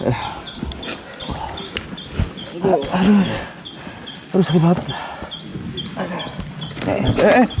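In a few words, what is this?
human groan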